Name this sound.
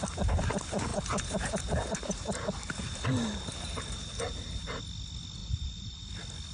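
dog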